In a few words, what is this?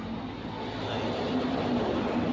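engine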